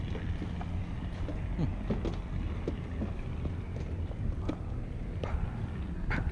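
Steady low rumble of a boat engine mixed with wind buffeting the microphone, with several sharp knocks in the second half.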